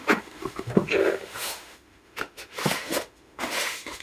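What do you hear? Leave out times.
Bubble-wrap packaging being handled and torn open: bursts of crinkling and tearing plastic.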